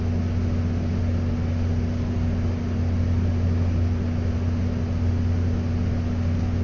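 Steady low hum under an even hiss, with no distinct events.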